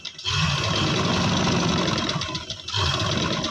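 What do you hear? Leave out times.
Electric-motor-driven domestic sewing machine stitching a seam in rapid runs of needle strokes. It goes in three runs.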